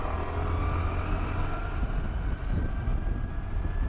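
Scooter riding along: the engine runs under a heavy, steady rumble of wind on the microphone. A faint whine rises slowly in pitch as the scooter gathers speed.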